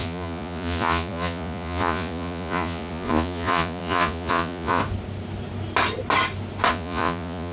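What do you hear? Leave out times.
Kitchen knife chopping a tomato on a plastic cutting board: sharp taps of the blade striking the board.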